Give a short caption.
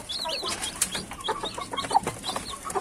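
Young chicks peeping in a steady stream of short, high chirps while they peck grain off a plastic feed tray.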